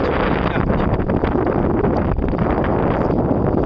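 Wind buffeting the camera's microphone: a loud, steady rushing noise with no clear tone, easing off right at the end.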